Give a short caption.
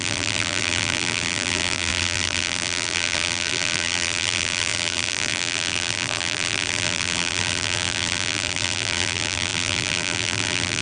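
New potato strips, green beans and bacon sizzling in a frying pan while being stirred and turned with long cooking chopsticks, a steady frying hiss with a low hum underneath.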